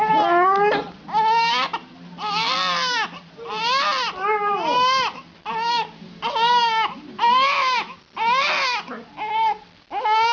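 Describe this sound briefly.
A baby crying in repeated short wails while a husky lying beside it howls and whines along with it.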